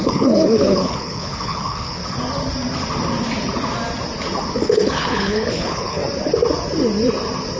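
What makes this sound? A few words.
pigeon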